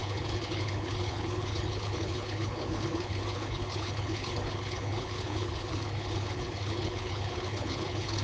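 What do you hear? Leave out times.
KitchenAid Ultra Power Plus stand mixer running steadily, its motor humming as it kneads a sticky, buttery bread dough in the steel bowl.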